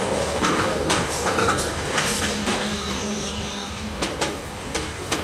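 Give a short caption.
Freight train tank cars rolling past, their steel wheels clicking irregularly over the rail joints with a few faint high squeals.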